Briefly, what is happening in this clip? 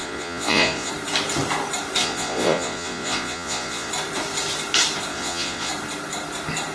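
A few sharp clinks and knocks of a utensil against a pan and dishes.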